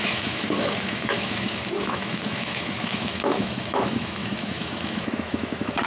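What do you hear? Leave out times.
Chopped onions, tomatoes and green chillies sizzling in oil in a nonstick pan while a spatula stirs them, scraping and clicking against the pan.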